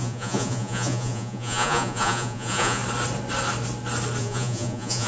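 Corded electric hair clippers running with a steady hum, their blades buzzing through hair in uneven strokes as a head is shaved.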